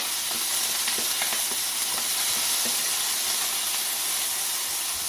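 Peas and chopped prawns sizzling steadily in hot olive oil in a frying pan as they are sautéed, stirred with a wooden spatula that adds a few faint knocks.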